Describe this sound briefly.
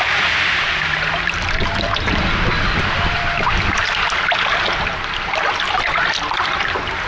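Small lake waves lapping and splashing among shoreline rocks close to the water, a run of irregular splashes and gurgles.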